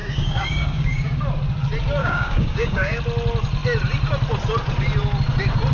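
A steady low engine rumble with a fast, even pulse, like a vehicle idling close by, with faint voices over it.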